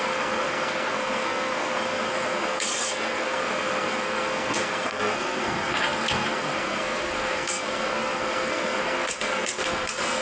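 Weiro SuperTIG-315EX inverter TIG welder switched on and idling, its cooling fan running with a steady hum and a faint steady whine. A short hiss about two and a half seconds in, then scattered sharp clicks, several close together around nine and a half seconds in.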